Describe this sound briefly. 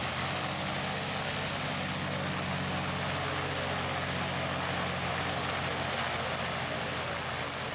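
Cessna 421C's geared, turbocharged Continental GTSIO-520 engine being started.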